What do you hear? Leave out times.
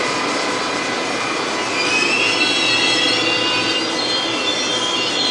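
Shunting move of InterCity coaches and a DB Class 101 electric locomotive rolling slowly through the station, with steady wheel-on-rail rumble.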